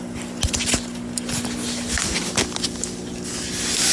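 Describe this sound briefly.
Hard plastic toy figures tapping and clicking on a plastic dollhouse floor as they are hopped along by hand, in irregular clusters of sharp taps.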